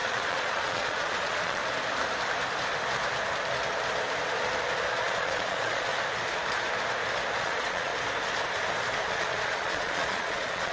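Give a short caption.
Model train running on the layout's track: a steady whirring and rolling of the locomotive motor and wheels on the rails.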